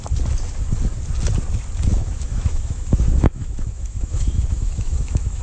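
Footsteps of a hiker walking at a steady pace on a dirt and leaf-litter forest trail, with low rumble from movement on the microphone. A faint steady high insect drone runs underneath.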